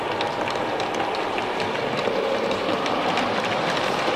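H0 scale model freight wagons rolling along the track, a steady rolling noise with regular light clicks as the wheels pass over rail joints.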